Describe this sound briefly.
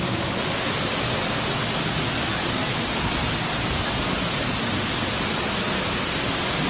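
Dry Falls, a waterfall on the Cullasaja River, pouring in a steady, loud, unbroken rush, heard from the walkway behind the curtain of falling water.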